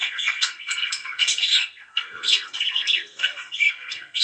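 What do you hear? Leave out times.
Pet budgerigars chattering nonstop, a dense stream of short chirps and sharp squawks with only brief lulls.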